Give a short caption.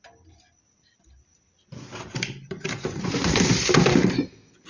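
Glass Appy Fizz bottles clinking and knocking against one another in scattered knocks.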